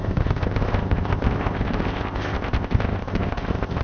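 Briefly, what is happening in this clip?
A car driving on a highway.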